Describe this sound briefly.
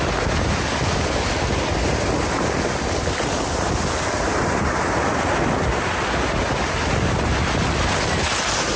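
Sea waves washing on the beach, with wind buffeting the microphone.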